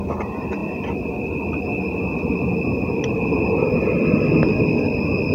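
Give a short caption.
Stadler FLIRT electric train arriving and running past close by: a rumble of wheels on rail that grows steadily louder as it nears. A steady high whine carries over it.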